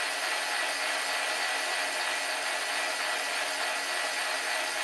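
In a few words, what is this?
lathe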